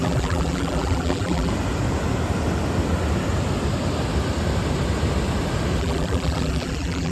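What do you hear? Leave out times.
Fast spring-fed river water rushing over a low rocky cascade.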